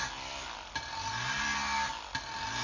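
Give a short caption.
Flexible-shaft rotary engraving tool cutting decorative lines into the black-finished metal body of a darbuka, a steady high scraping grind.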